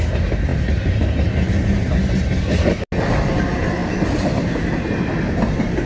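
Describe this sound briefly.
BNSF freight train cars, mostly intermodal stack and trailer cars, rolling steadily past at close range: a continuous heavy rumble of steel wheels on rail with rhythmic clickety-clack over the joints.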